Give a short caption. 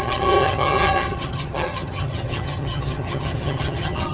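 Vehicle horns toot over a steady low rumble of engines.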